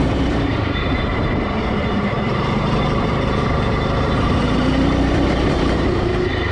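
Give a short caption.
Small gas engine of a homemade trike running under throttle while being ridden.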